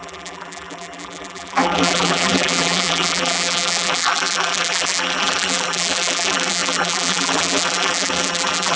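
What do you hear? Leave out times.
Concrete mixer drum turning and discharging wet concrete down a steel chute: a steady, loud rushing noise with the machine running underneath.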